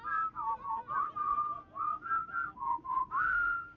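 A person whistling a tune, one clear note at a time in short phrases, ending on a higher held note.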